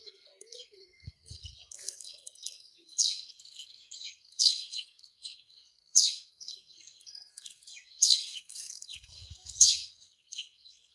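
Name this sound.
bird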